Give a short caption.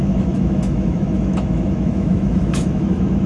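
Cabin noise of a Boeing 737-700 taxiing after landing: the steady rumble of its CFM56-7B engines at idle, heard through the fuselage. A thin steady high whine runs over it, with a few light clicks scattered through.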